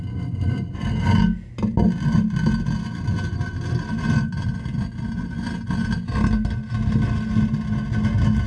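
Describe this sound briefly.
Ceramic toilet cistern lid scraped back and forth across the top of the tank.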